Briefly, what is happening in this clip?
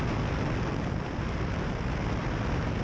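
Loud, steady wind rush buffeting the microphone of a camera mounted outside a One Design aerobatic plane, with the plane's engine and propeller running beneath it during the approach to land in a strong crosswind.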